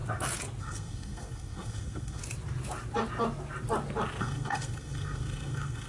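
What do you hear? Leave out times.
Garlic cloves being peeled by hand over a wooden chopping board, with a dozen or so sharp clicks and taps of cloves and skins on the board. Domestic fowl call in the background.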